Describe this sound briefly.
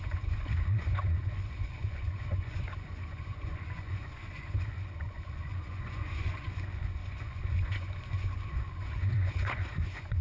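Kiteboard riding fast over the sea: wind rumbling on the microphone and water rushing and spraying along the board. A few sharp knocks come through.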